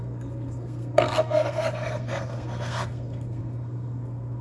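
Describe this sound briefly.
A spatula scraping in a glass baking dish and setting a slice of cake down on a plate.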